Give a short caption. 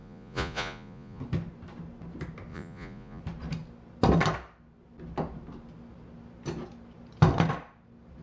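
Bar clamps with wooden screw handles being loosened and taken off a freshly glued Windsor chair, along with the mallet lifted off the seat: about half a dozen clanks and knocks of metal and wood with quick clicks between them.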